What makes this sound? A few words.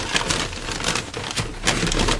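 plastic handling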